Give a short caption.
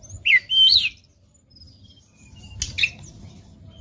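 Hill blue flycatcher singing in short bursts of quick, high, sweeping notes separated by pauses, with a few sharp clicks between phrases.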